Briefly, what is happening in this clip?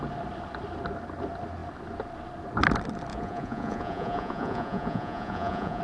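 Rushing airflow over a hang glider in flight, buffeting a wing-mounted camera's microphone, with a steady faint tone running under it. Occasional short knocks break through.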